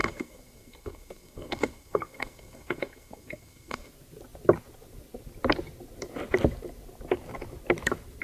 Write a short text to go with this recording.
contact microphone placed between two plastic bottles in half frozen river